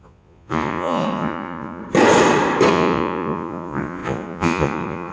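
Tennis ball struck by rackets and bouncing on the court during a rally, a series of sharp pops, the loudest about one and a half seconds in, each ringing on in the echo of a large indoor tennis hall.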